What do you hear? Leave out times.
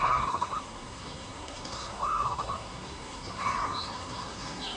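Dove cooing.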